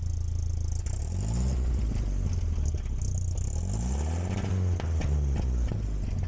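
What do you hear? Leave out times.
1930 Ford Model A hot rod's 200.5-cubic-inch four-cylinder (four-banger) engine running loud through its exhaust.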